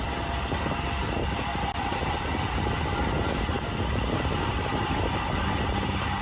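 Steady rushing noise of a bicycle riding along an asphalt road at speed: wind over the phone's microphone mixed with tyre noise on the road.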